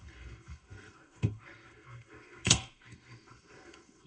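Hands handling a plastic through-hull transducer fitting: three short sharp clicks and knocks, the loudest about two and a half seconds in, over a low steady hum.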